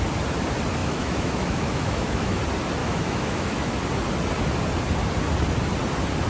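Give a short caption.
Steady rushing of a glacial river below the bridge.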